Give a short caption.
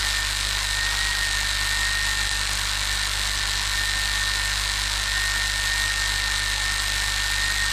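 Steady low electrical hum and hiss with a faint high whine above it, the noise floor of the recording.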